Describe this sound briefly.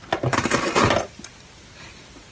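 Cat biting and tearing at the edge of a cardboard box with its teeth: rustling, ripping cardboard in short bouts.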